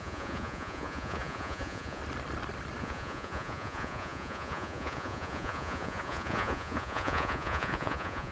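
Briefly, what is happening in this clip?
Steady rushing noise of riding a motorbike on a wet road.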